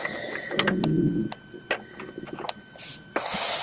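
Plastic LEGO bricks being handled as a built model is picked up and repositioned: a scatter of small clicks and knocks, then a brief rushing hiss near the end.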